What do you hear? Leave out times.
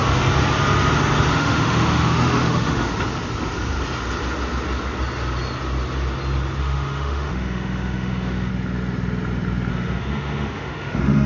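Heavy road vehicles, typical of semi-trucks, with diesel engines running at a steady pitch over road noise.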